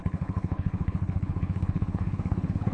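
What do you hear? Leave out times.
Royal Enfield Thunderbird 350X's single-cylinder engine running steadily under way, with fast even firing pulses.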